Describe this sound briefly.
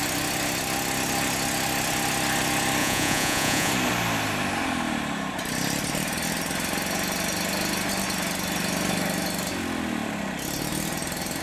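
Sachs KM3 110 cc Wankel rotary engine of a Wolf rotary lawn mower running while mowing grass. Its pitch sags and recovers a few times.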